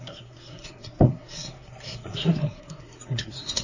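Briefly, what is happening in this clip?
Carving knife slicing thin cuts off the edges of a basswood block: a handful of short, faint, irregular clicks and scrapes as the blade bites and shaves.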